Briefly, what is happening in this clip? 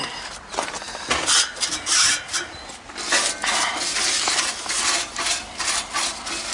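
Stiff-bristle hand brush scrubbing dry dirt off the fins of an air-conditioner condenser coil in fast, repeated scraping strokes.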